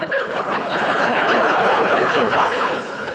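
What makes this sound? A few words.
audience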